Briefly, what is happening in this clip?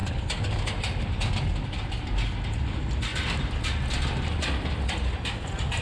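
Motorbike riding along at steady speed: a constant low engine and wind rumble, with many short sharp clicks and rattles.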